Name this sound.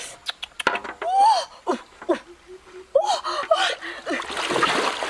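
water splashing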